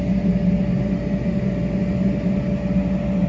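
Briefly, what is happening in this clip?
A steady motor hum with one constant mid-pitched tone over a low rumble.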